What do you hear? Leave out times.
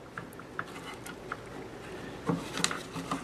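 Scattered light clicks and brief scrapes of a small screwdriver prying at the plastic housing of an Espar D5WSC coolant heater's circulating pump, working the snap-held pump loose.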